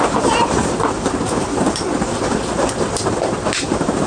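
Steady rain falling, with a few sharp plastic clicks as a GoPro is pressed into its clear waterproof housing; the loudest click comes shortly before the end.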